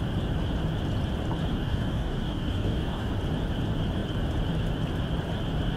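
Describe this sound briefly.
Distant frog chorus, a steady high-pitched trill, over light rain falling.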